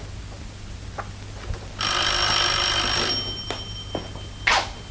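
Desk telephone bell ringing: one ring of about a second and a half starting about two seconds in, and the next ring starting right at the end. A few light knocks and a short rustle come between the rings, over a low steady hum.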